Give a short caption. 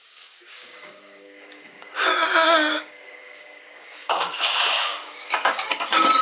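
Kitchen clatter as a cupboard is opened and a glass coffee jar and crockery are handled, with clinks and knocks coming in irregular bursts.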